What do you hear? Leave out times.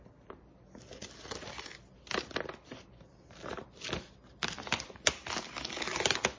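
Chain-stitched top seam of a plastic rice bag being unravelled by pulling its thread: a run of quick crackling ticks and short rips.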